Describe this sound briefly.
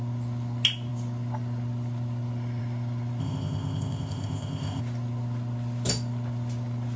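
A running kitchen appliance hums steadily.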